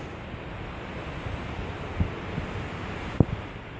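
Steady rushing noise on a handheld camera's microphone, with a light knock about two seconds in and a sharper one about three and a half seconds in.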